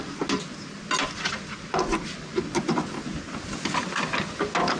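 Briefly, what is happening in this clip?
Scattered light clicks and knocks of handling.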